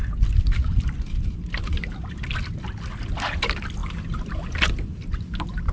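Water lapping and trickling around a small fishing boat at sea, over a steady low rumble, with scattered light clicks and knocks as the hand line is worked.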